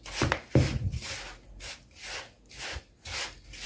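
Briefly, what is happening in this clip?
Hands rubbing and tossing oil-moistened semolina in a plastic bowl, a dry gritty rustle.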